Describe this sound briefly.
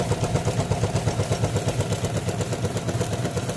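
Usha Janome 450E embroidery machine stitching a design.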